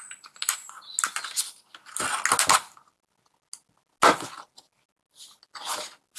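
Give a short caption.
Sheets of kraft card being handled and clipped together with binder clips.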